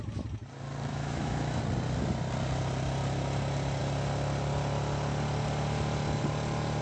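An engine running steadily at a constant speed: a steady droning hum with a hiss over it, starting about half a second in.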